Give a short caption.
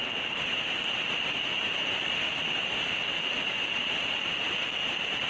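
Steady rushing of river water, with a steady high-pitched buzz on top of it.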